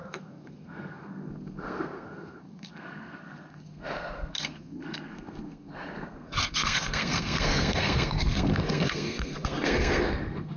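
A person's heavy panting breaths close to the microphone, then from about six and a half seconds in loud rustling and snapping of dry twigs, brush and bark as hands work among them and lift a squirrel carcass.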